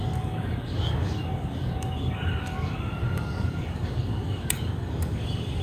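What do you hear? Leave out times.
A parakeet's beak pecking at a guava on a metal cage floor: a few sharp clicks over steady low background noise.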